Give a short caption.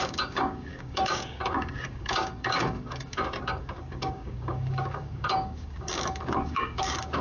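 Hand socket ratchet clicking in short runs of quick clicks as it is swung back and forth, loosening the lower nut of a sway bar end link.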